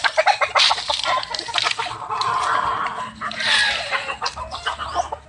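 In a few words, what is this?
rooster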